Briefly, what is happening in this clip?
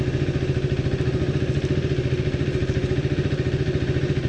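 KTM Duke 390's single-cylinder engine running steadily at low revs, heard from on the motorcycle.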